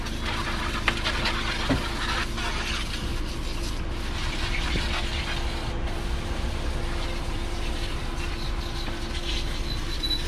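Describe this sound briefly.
A steady engine hum over a low rumble.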